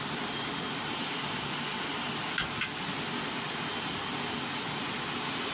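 Steady rushing of a fast-flowing river. About two and a half seconds in, two sharp clicks come in quick succession.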